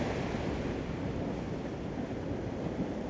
台東海濱公園, Taitung City - sound of the waves
Waterfront Park, sound of the waves, Beach at night, The sound of aircraft flying
Zoom H2n MS + XY